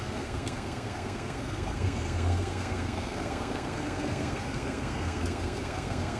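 Steady low engine hum and traffic noise heard from inside a vehicle in slow, heavy traffic.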